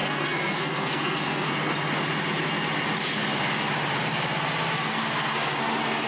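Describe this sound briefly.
Metra commuter train of bilevel gallery cars passing, with steel wheels rolling on the rails.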